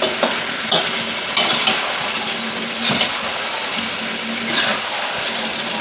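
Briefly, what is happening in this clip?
Sweet potato chunks sizzling steadily in oil and sugar in a pan while a spatula stirs them, with irregular sharp clinks of the spatula against the pan.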